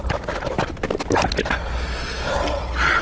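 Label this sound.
plastic bottle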